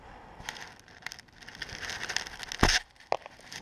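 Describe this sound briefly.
White birch longbow being shot: rustling and scraping as the arrow is drawn.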